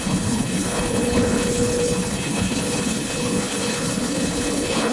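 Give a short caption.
Industrial basket washing machine running with a steady mechanical hum from its drive and chain conveyor.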